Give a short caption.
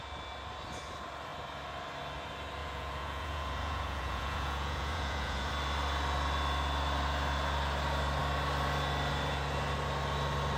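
Scania G480 truck's engine running steadily, driving its cab-mounted compressor, which blows air into the bulk cement tanker to pressurise it for discharge.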